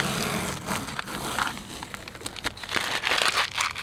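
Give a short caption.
Blue painter's masking tape being peeled off a truck's window trim, a crinkling, rustling sound with many small crackles as it pulls away from the paint and glass.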